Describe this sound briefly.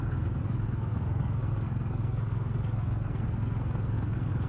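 Kubota RT-120 Plus single-cylinder diesel tractor engine running steadily under load while hauling a loaded trailer, a constant low engine drone with no change in speed.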